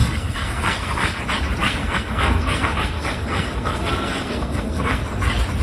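A dog panting quickly and faintly, about three breaths a second, over a low wind rumble, with a short knock about a third of half a second in.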